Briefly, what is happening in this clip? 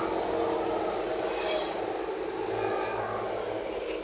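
Road traffic.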